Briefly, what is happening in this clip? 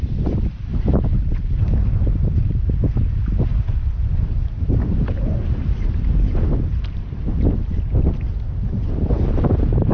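Strong gusting wind buffeting the microphone on open water: a loud, constant low rumble with frequent short slaps over it.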